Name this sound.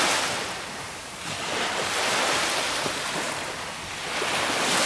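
sea waves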